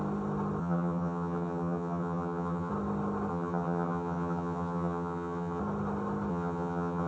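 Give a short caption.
A 250-horsepower BRP Rotax jet-drive engine in a Hewescraft 180 River Runner jet boat, running steadily under way with an even drone.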